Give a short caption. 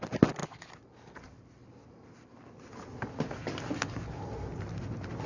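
Handling noise from work gloves and a plastic glove clip: scattered clicks, rustles and scrapes.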